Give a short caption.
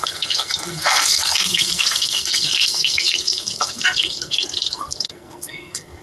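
Paneer cubes faintly sizzling and crackling in hot oil in a kadai, with the scrape of a spatula now and then as they are turned.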